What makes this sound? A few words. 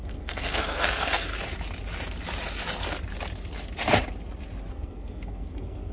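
paper bag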